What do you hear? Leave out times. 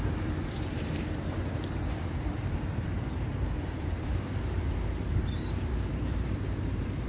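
Steady low rumble of riding a bicycle along a paved path: wind buffeting the camera microphone and the tyres rolling on the pavement.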